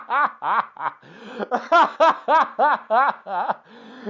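A man laughing hard in a rapid run of short 'ha' bursts, about three or four a second. There is a brief catch of breath about a second in, then the laughter carries on.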